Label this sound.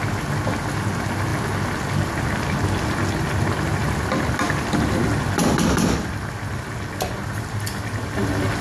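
cooking pot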